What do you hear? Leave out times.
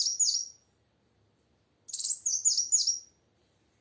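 Female kolibri wulung (a sunbird) singing vigorously.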